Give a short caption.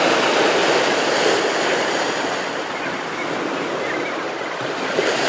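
Ocean waves breaking and washing onto the shore.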